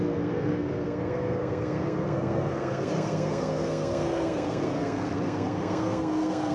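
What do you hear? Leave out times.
USAC Silver Crown race car engines running on a dirt oval, their pitch rising and falling continuously as the cars accelerate and lift around the track.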